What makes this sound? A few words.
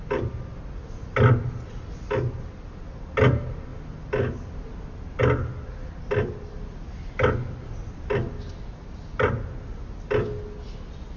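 clock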